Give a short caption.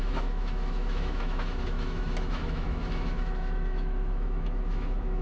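Heavy diesel land-clearing machine running steadily under load, with scattered sharp cracks and knocks over the engine.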